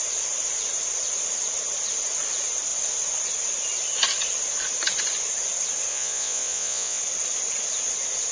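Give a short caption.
Insects droning in a steady, high-pitched chorus.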